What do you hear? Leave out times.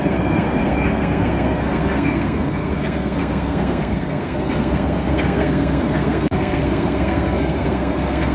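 Bucket-wheel excavator and its conveyors running.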